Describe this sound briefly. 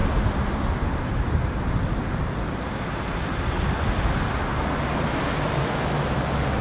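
Road traffic passing: cars, vans and lorries.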